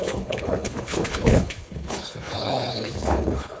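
Rottweilers tugging and worrying a jute bite pillow, growling as they pull, with irregular scuffling and knocks of paws and fabric on a hard floor and one heavier thump about one and a half seconds in.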